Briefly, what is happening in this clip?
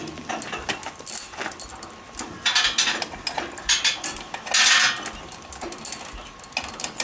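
Metal fittings of a horse's cart harness clinking and jingling irregularly as it is handled and fitted.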